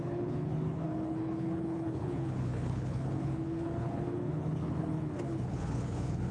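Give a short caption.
Alexander Dennis Enviro400 bus with Voith automatic gearbox, heard from inside the passenger saloon as it pulls away.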